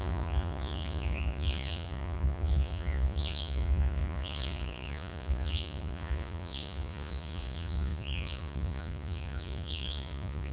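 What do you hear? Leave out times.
Many short, high bird chirps repeating through the woods.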